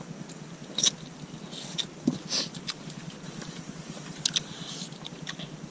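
Close-up chewing and lip-smacking of people eating chicken and rice with their bare hands, with short sharp smacks and clicks scattered irregularly.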